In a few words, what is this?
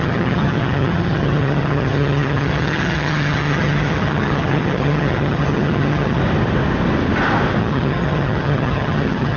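traffic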